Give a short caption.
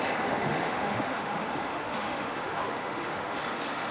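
Steady city street traffic noise.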